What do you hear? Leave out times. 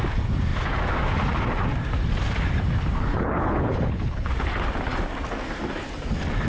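Wind rushing over the helmet camera's microphone, with mountain bike tyres rolling over dirt singletrack on a fast descent.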